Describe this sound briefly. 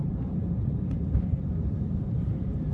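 Steady low rumble of jet engines at climb thrust and rushing airflow, heard inside the cabin of an Airbus A320-family airliner just after takeoff. A couple of faint clicks come through the noise.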